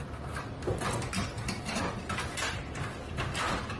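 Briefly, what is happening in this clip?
Scattered clicks, taps and scrapes of hands handling wiring against the sheet-metal housing of a T8 fluorescent light fixture.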